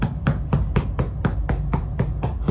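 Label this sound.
back patting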